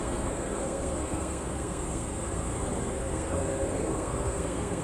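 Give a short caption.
Boeing 777-200 airliner's jet engines rumbling steadily as it touches down and rolls out on the runway, with a steady high hiss above the rumble.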